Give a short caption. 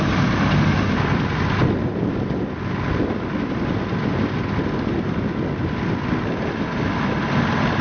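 Nuffield tractor engine running steadily while towing a Dronningborg pull-type combine harvester, with the combine's threshing machinery running as it harvests standing grain.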